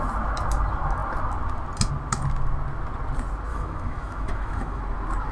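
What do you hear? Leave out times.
Stylus dragging across a drawing tablet in short, scratchy painting strokes, with a few sharp clicks scattered through.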